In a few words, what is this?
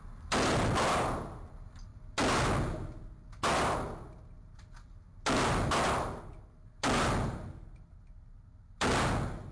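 rifle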